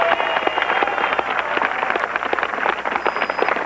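A crowd applauding: dense, steady clapping.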